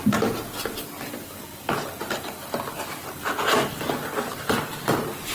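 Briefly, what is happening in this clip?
Cardboard keyboard box being handled and opened by hand: irregular taps, scuffs and short scrapes of cardboard, with a few sharper knocks.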